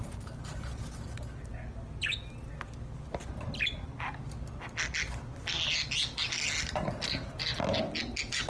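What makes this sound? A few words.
budgerigar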